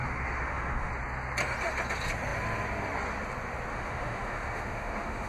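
A 2013 Dodge Dart's 2.0-litre Tigershark four-cylinder running at idle just after a remote start, a steady low hum under a continuous rush of noise, with a couple of faint clicks.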